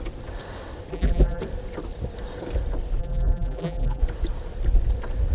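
Water sloshing against the side of a small jon boat, with a few light knocks and splashes as a musky is handled in a landing net at the boat's side.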